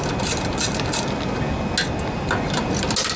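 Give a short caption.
Craftsman socket ratchet clicking in quick runs as it backs out the engine cover bolts on a Briggs & Stratton mower engine.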